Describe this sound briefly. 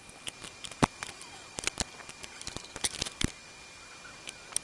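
Irregular light clicks and taps of bench work: wires, a soldering iron and the opened plastic charger case being handled on a countertop while a charge lead is soldered to the battery contacts.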